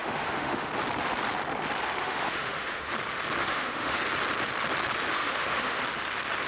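Steady road and wind noise of a car driving along a city street: an even hiss over a low rumble.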